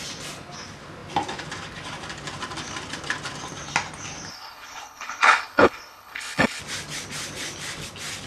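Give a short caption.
A pastel stick rubbed back and forth on paper in bursts of quick scratchy strokes.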